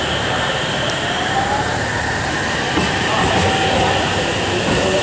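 JR 313 series electric train pulling away from the platform: its motors give a whine that rises in pitch, in steps, as it picks up speed, over the rumble of the wheels on the rails.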